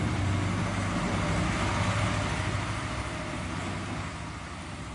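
A woman's voice says one word, then a low rumble of background noise builds to a peak about one and a half seconds in and slowly fades away.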